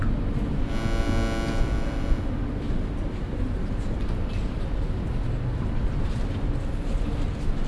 cologne, wdr arcade, rondell and ventilation
inside the wdr arcade, the sound of the rondell architecture and the ventilation. walk to the exit door
soundmap nrw: social ambiences and topographic field recordings